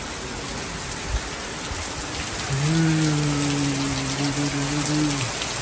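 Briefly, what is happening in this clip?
Heavy rain falling steadily on trees, lawn and roofs: an even hiss of rain.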